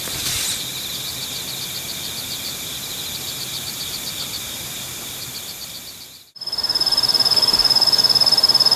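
Insects chirping faintly in a quick, even pulse. After a sudden break about six and a half seconds in, a louder, steady high-pitched insect trill takes over.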